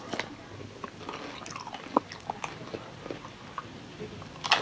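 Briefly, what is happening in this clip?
Close-up eating sounds: chewing and crunching, with scattered sharp clicks from a plastic fork and a clear plastic food container.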